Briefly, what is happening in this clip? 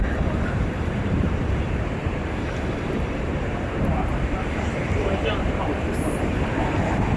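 City street ambience: a steady hum of road traffic with the indistinct voices of passersby.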